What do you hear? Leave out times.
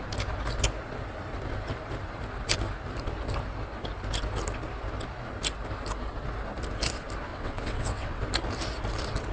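Close-miked eating by hand: chewing with frequent sharp wet mouth clicks and smacks at irregular intervals, over a steady hiss of rain.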